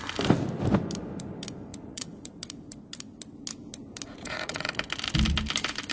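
Knitting needles clicking rapidly in a fast, irregular run of light clicks. A louder swell of noise with a low rumble builds near the end.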